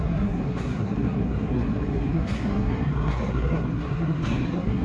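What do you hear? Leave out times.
Metal spatulas scraping and tapping on the frozen steel plate of a rolled ice cream machine.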